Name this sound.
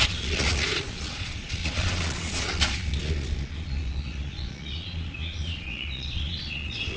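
birds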